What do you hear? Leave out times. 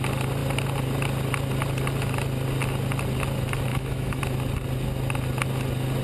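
ATV (four-wheeler) engine running at a steady, unchanging pitch while the quad cruises along at an even speed, with a dense crackle of noise over it.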